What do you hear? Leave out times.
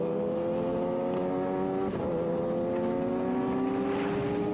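Superbike engine heard from the rider's seat, pulling up through the gears. The pitch climbs steadily, with a short break and dip at each of several upshifts.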